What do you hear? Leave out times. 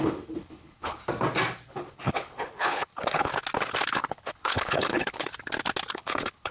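Handling noise of a Dremel Moto-Saw being turned over and fitted together: a string of irregular plastic knocks, clicks and rattles, with short rustles, against a wooden workbench.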